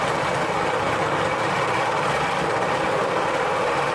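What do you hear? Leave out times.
A small electric motor, such as a power tool's, running steadily at an even pitch.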